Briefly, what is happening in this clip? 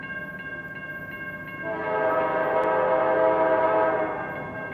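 CSX freight locomotive's multi-note air horn sounding a series of long blasts as the train approaches.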